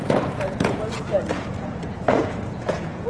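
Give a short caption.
Swords striking shields and helmets in a bout of armoured combat.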